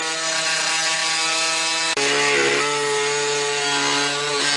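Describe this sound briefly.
Oscillating multi-tool with a wood-cutting blade plunge-cutting straight down into a painted wooden porch board: a steady buzzing whine whose pitch sags and recovers several times as the blade is pressed into the wood.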